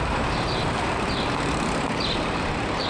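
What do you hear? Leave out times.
Outdoor street ambience: a steady background hiss.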